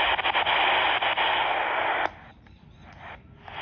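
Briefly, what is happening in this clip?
XHDATA D-220 portable radio playing static through its own speaker: a steady hiss with crackles.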